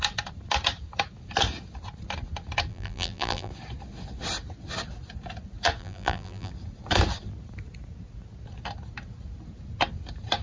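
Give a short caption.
Scattered small clicks and taps of a USB cable being pressed into the groove of a plastic lamp base while the lamp is handled.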